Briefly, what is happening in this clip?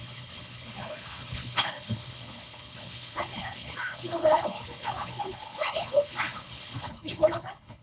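Kitchen tap running into a stainless steel sink while dishes are rinsed, with intermittent clinks and knocks of crockery and cutlery.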